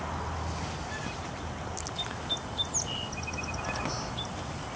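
Zipper on a fabric golf cart enclosure being zipped shut, faint against steady outdoor background noise, with a few light clicks about two seconds in.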